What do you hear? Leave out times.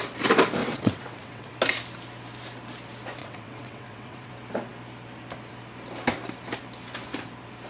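Cardboard shipping box being opened by hand.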